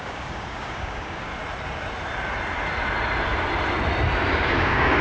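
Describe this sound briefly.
Heavy jet airliner's engines passing close, swelling to a loud rush with whining tones that slowly fall in pitch.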